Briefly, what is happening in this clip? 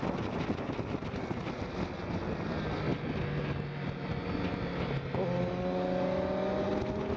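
2006 Triumph Daytona 675's three-cylinder engine at racing speed, its pitch climbing hard through the revs several times and dropping off between, with heavy wind rush on the bike-mounted microphone.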